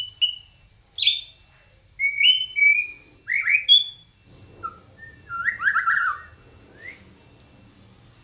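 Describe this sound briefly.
White-rumped shama singing: a string of short, varied whistled phrases that slide up and down, separated by brief pauses.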